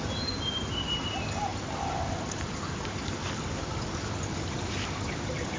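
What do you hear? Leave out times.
Steady trickle of water in a koi pond.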